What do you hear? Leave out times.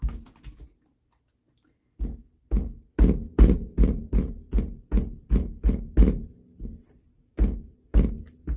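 Stamping-platform work with a clear stamp.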